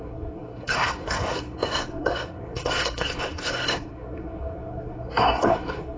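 A utensil scraping the last of a thick brown-sugar-and-butter glaze out of a saucepan, in a run of short scrapes and clinks against the pan, then one loud clank near the end.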